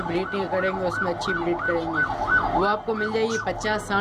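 A siren going in a fast rising-and-falling yelp, about three sweeps a second, breaking off near the end.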